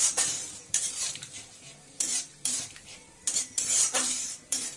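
Metal spatula scraping and stirring thin gravy in a metal kadai, a run of irregular scrapes against the pan. Under the scrapes the watered masala sizzles lightly.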